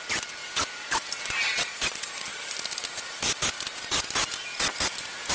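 Irregular sharp clicks and knocks of wood and tools being handled: 2x4 lumber blocks and a cordless drill worked around a wooden frame, the knocks coming thicker in the second half.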